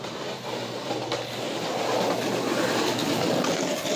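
Skateboard wheels rolling over concrete, the rumble building as the board comes closer, with a few sharp clicks as the wheels cross joints in the paving.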